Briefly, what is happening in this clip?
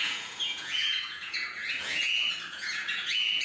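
Several cockatiels calling over one another in short, rapidly repeated calls, with barely a pause.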